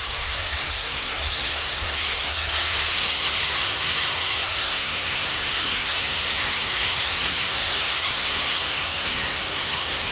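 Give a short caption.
Poultry calling: a fast run of short, high peeps, each falling in pitch.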